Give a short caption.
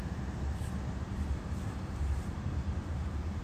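Steady low rumble of a vehicle on the move, heard from inside the cabin.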